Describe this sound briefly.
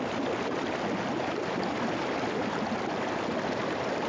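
A small forest stream cascading over mossy boulders in a stepped waterfall: steady rushing and splashing water with a continuous gurgle.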